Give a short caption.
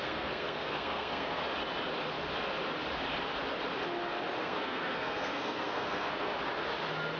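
Airbus A320neo's Pratt & Whitney geared turbofan engines and the airframe rolling out on the runway just after touchdown: a steady, even jet rush.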